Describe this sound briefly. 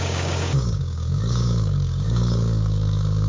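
A Nissan Skyline R33's tuned turbocharged straight-six turns over briefly on the starter.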